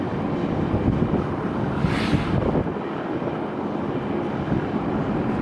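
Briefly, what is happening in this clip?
Jet engines of a four-engined wide-body airliner running steadily as it moves along the runway, heard as a constant noise without clear tones.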